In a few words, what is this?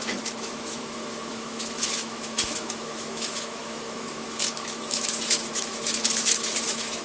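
cat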